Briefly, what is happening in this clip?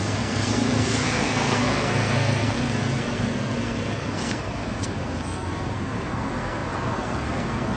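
Road traffic on a city street: vehicles passing one after another, the noise swelling and fading as each goes by.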